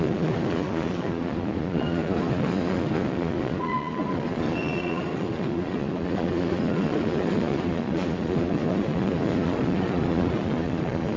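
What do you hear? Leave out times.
Freight train of covered hopper cars rolling past close by: a steady rumble of steel wheels on rail, with short high-pitched wheel squeals coming and going throughout.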